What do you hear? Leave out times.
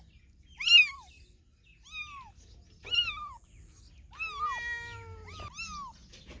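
A young kitten meowing over and over.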